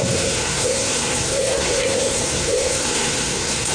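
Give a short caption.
Outdoor woodland ambience: birds chirping over a patter of small ticks and clicks.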